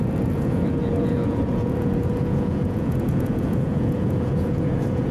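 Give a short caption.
Airbus A319 cabin noise in flight: the engines and rushing air make a constant low roar, with a steady mid-pitched tone and a fainter higher one running through it.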